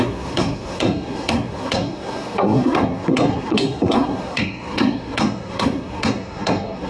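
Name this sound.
hammer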